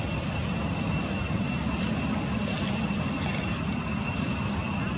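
Steady outdoor background drone: a constant low rumble with a thin, unbroken high-pitched whine above it, unchanging throughout.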